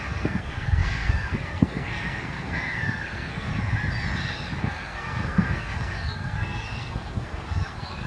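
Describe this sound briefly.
Many waterbirds calling at once, a constant chorus of short overlapping honking and chattering calls. A low, irregular rumble runs underneath.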